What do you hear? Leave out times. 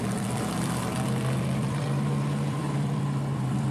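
Early-1960s Chevy II's engine running with a steady, low exhaust note as the car drives slowly past and away.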